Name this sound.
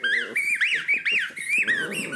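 puppy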